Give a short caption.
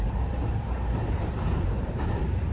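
Interior running sound of a JR West 207 series 2000-subseries electric train, in motor car KuMoHa 207-2012 with Mitsubishi IGBT VVVF inverter drive: a steady rumble of wheels on rail with scattered clicks and knocks from the track and faint whining tones.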